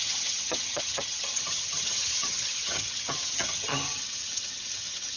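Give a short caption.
Food sizzling in a hot pan while a utensil stirs it, with repeated clinks and scrapes against the pan.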